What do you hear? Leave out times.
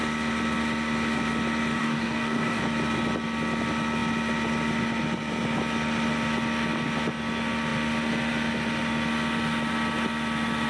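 Motorboat engine running steadily at an unchanging speed, towing a banana boat: a constant hum with a strong low tone and its overtones over a steady rush of noise.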